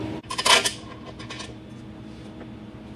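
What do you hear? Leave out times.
A few light metal clicks and knocks as the wheel's assembly bolts are handled.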